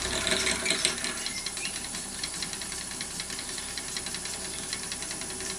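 Wood lathe running while a small drill bit in a tailstock drill chuck bores a hole into the centre of a spinning spalted beech lid, giving a quiet, fast run of light ticks.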